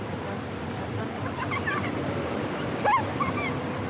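Ocean surf washing steadily on a beach, with faint voices and a short, high, rising cry about three seconds in.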